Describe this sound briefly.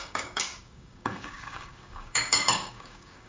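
Wire whisk beating a thin liquid mix of milk, oil and egg whites in a plastic bowl.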